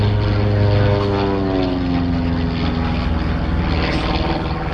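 Robin R2160 light aircraft's four-cylinder Lycoming engine and fixed-pitch propeller droning overhead, the pitch sliding steadily down between about one and three and a half seconds in.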